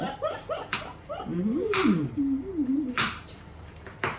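Women laughing briefly, then humming "mmm" with wavering pitch as they taste fruit, with four sharp clicks, like a knife or fingers tapping a plate.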